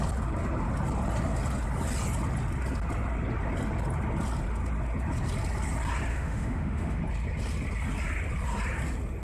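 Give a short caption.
Steady road noise heard inside a moving car: engine and tyre rumble, strongest in the deep bass, with no change in speed.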